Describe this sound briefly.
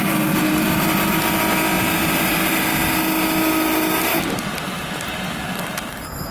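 Electric regional passenger train running away into the distance: a steady rumble with whining tones, fading.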